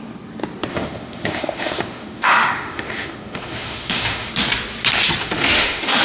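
Close kitchen handling sounds: rustles of a bag and soft knocks as bundles of chives and a carrot are set down on a silicone mat, with one louder rustle about two and a half seconds in. Near the end come a run of sharp clicks and knocks as a door is worked by its knob.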